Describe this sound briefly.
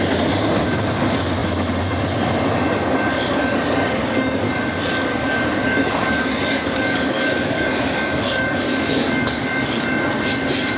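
Doublestack intermodal well cars rolling steadily past at a grade crossing: a continuous rumble of steel wheels on rail with irregular clacks over the joints, and a steady thin high tone running over it.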